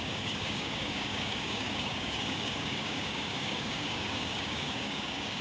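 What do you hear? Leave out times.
Heavy rain pouring on a street.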